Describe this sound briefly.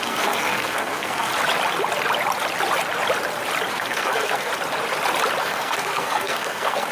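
Small waterfall: water splashing and trickling in a steady, even rush full of small splashes.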